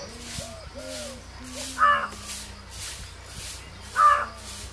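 A crow cawing twice, two brief calls about two seconds apart.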